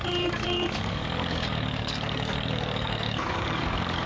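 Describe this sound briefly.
Steady, low tractor engine sound running evenly as the toy tractor and its trailer move through sand.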